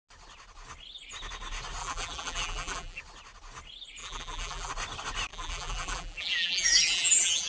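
Pencil scratching across paper, faintly, in two long strokes of about three and two seconds, followed near the end by a brief high shimmer of falling tones.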